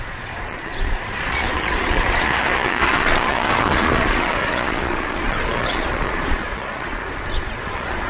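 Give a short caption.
Cars passing on a town street.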